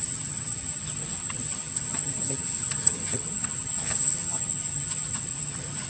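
Insects droning: one steady high-pitched tone that does not let up, over a low background rumble, with a few faint clicks.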